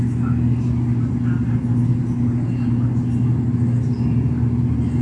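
Steady low hum of a running motor, a constant drone with no rise or fall.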